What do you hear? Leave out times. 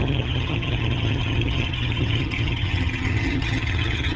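Classic car engines running as cars roll in slowly past, a steady deep engine rumble throughout.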